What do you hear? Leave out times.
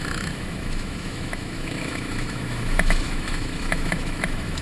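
Dirt bike riding a rough dirt track: the engine running under way beneath a steady rushing noise, with sharp knocks and rattles as the bike hits bumps.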